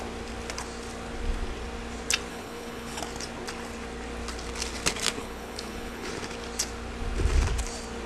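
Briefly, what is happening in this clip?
Close-miked crunching and chewing of hard freezer frost, with scattered sharp crackles and a few low thuds, over a steady hum.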